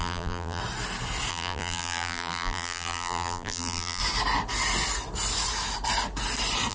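Black felt-tip marker rubbing across paper in a series of drawing strokes with short breaks between them.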